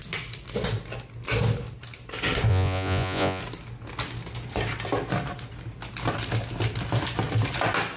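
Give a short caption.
Kitchen tap running onto chicken gizzards being rinsed and rubbed by hand in a bowl in a stainless-steel sink.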